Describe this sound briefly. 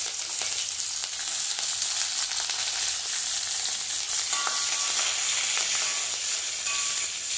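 Chopped green chillies sizzling and crackling in hot oil in a kadai with mustard seeds and curry leaves, a steady hiss flecked with small pops.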